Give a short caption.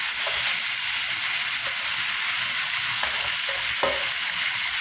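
Pork chops with onions and tomatoes sizzling steadily in an electric frying pan, with scattered clicks and scrapes of a fork and spatula turning and stirring them.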